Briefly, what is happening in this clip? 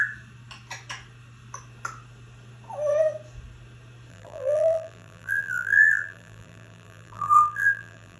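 African grey parrot whistling a series of short gliding notes, some swooping up and some dipping down, with sharp clicks between them.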